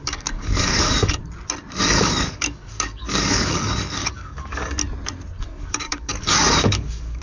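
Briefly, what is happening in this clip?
A 5.5 mm round file rasping across the cutters of a .404 semi-chisel chainsaw chain through a clip-on file guide.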